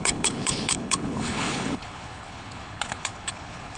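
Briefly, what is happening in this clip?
A metal spoon scrapes and stirs inside a metal camp pot over the steady low rush of a backpacking stove burner.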